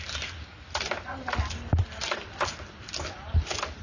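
Irregular light clinking and knocking of small hard objects, several a second, with a deeper, louder knock about two seconds in and another near the end.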